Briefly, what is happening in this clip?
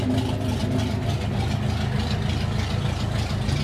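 A loud engine idling steadily with a fast, even pulsing, unbroken throughout.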